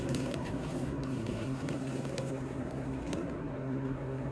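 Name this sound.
calligraphy brush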